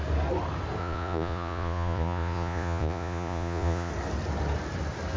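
City traffic rumble with a faint, distant siren-like tone. The tone holds a note about a second in, then slides down in pitch and fades.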